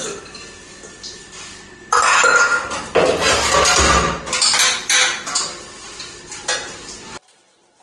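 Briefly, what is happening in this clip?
Dishes, pots and cutlery clattering and clinking as they are washed and stacked in a kitchen.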